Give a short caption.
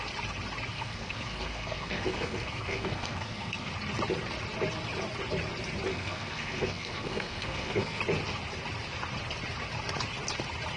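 Several puppies suckling at their mother's teats: steady wet suckling and smacking, with a few sharper clicks.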